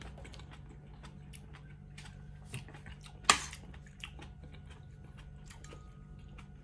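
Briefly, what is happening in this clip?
Close-up chewing and smacking of bulalo beef and rice, with many small mouth clicks. A metal fork and spoon clink now and then on a ceramic plate.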